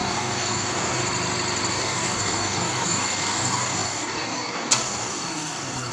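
Victor metal lathe running with its chuck spinning, boring out a Yamaha Mio J scooter cylinder on automatic feed. A little over four seconds in the higher part of the sound drops away, a sharp click follows about half a second later, and the lathe then runs on more quietly as it winds down.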